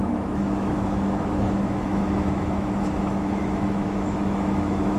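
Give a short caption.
Queensland Rail electric train heard from inside the carriage as it pulls away from a station.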